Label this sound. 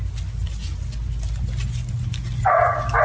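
squeaky toy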